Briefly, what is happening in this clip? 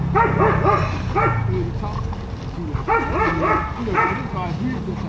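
A dog barking in quick bursts of several barks each, about seven bursts with short pauses between them, over a steady low hum.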